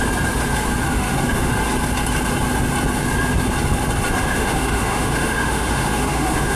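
Narrow-gauge rail vehicle running at steady speed: a constant drone of engine and running gear with a steady whine over it, and wheels rolling on the rails.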